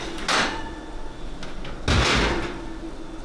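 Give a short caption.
A metal baking pan sliding onto the oven rack.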